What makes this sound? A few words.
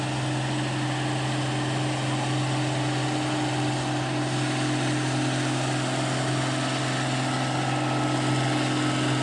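tractor engine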